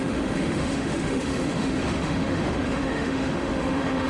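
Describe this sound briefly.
A freight train's boxcars and tank cars rolling steadily past at a level crossing: a continuous rumble and clatter of wheels on the rails, with a steady tone running under it.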